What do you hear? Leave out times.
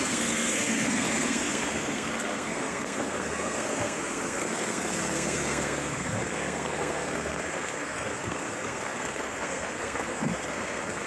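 Heavy tropical rain falling steadily on asphalt and leaves.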